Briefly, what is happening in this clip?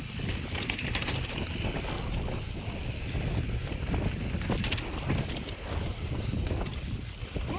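Wind buffeting the camera microphone over a steady low rumble of mountain bike tyres rolling across sandstone slickrock.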